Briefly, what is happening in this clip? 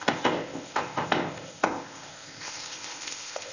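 Wooden spatula stirring and scraping fried onion-tomato masala around a nonstick kadai, about eight quick strokes, over the sizzle of the masala frying in oil.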